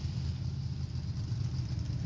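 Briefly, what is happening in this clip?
Engines of a pack of vintage jalopy race cars running as they circle a dirt oval, a steady low engine sound with no sharp pass-by peaks.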